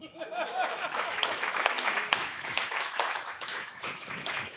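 Audience applause, with a few voices mixed in, greeting a winning auction bid. It swells within the first second and eases off toward the end.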